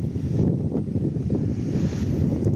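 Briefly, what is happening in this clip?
Wind blowing across the microphone, a continuous low rumble that rises and falls, with sea surf breaking on rocks behind it.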